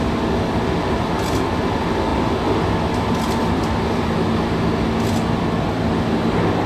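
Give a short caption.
Running noise of a JR West 221 series electric train at speed, heard from on board: a steady rumble with a constant hum and scattered sharp clicks from the track.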